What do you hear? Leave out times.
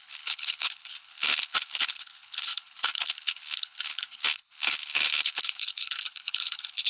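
Nylon zip tie being pulled tight around the Keurig's water hose.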